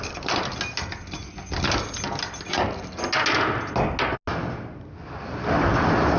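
A padlock is worked open and pulled from the steel latch bar of a roll-up door, a run of sharp metal clicks and rattles. From about five and a half seconds in, the corrugated steel roll-up door rattles steadily as it is rolled up, getting louder near the end.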